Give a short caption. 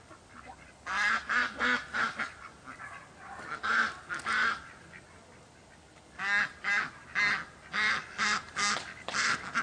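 A flock of domestic ducks quacking in quick runs of short calls, with brief pauses between the runs.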